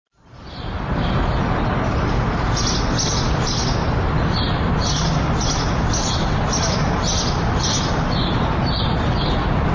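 Birds chirping over a steady outdoor background noise, fading in about half a second in; the short high chirps come in a quick run of about three a second through the middle.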